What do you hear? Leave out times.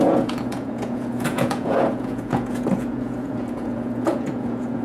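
Plastic case parts of a Compaq NX7400 laptop clicking, creaking and knocking irregularly as they are pried and pulled apart by hand, over a steady low hum.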